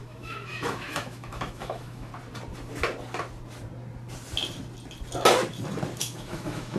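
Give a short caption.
Rummaging through a nylon backpack: irregular rustling of fabric and packed gear with sharp clicks and knocks, and a zipper being worked.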